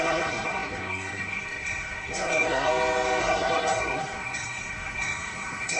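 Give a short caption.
A Union Pacific diesel freight locomotive sounds its air horn in a series of steady blasts as it approaches.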